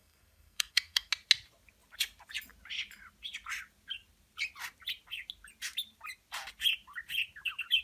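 Male budgerigar chattering: about half a second in, a quick run of clicks, then a busy warble of short chirps and squawks, with the loudest squawk near the end.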